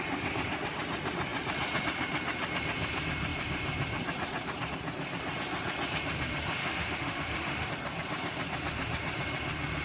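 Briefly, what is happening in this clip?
Helicopter engine and rotor running steadily, with a fast, even beat of the blades.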